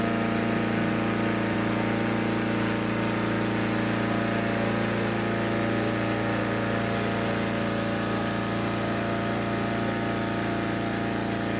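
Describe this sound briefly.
Petrol-engined hot-air balloon inflator fan running steadily at a constant speed.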